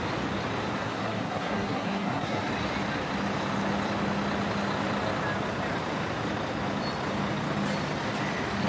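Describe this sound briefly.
Road traffic noise.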